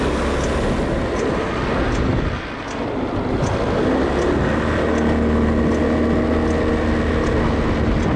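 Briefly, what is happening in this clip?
Motorcycle engine running as the bike pulls away from a stop and rides on, with wind rushing over the microphone.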